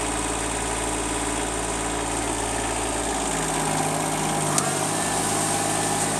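Kubota compact tractor's diesel engine running steadily, its low note shifting about three seconds in.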